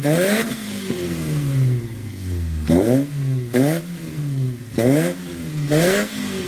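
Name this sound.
car exhaust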